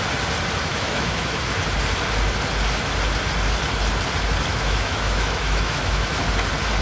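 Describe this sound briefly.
Steady, even background hiss with a fluttering low rumble underneath and no distinct events.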